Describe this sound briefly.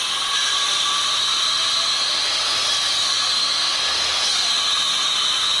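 Steady high hiss with faint tones that drift slowly up and down in pitch.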